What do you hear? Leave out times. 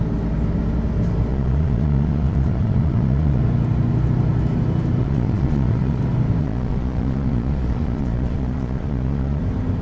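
Mercedes-Benz Citaro articulated city bus's diesel engine and driveline, heard from inside while driving.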